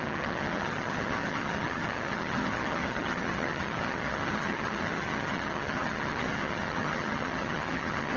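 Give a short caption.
Steady rush of river water flowing over rocks, an even hiss-like sound that doesn't change.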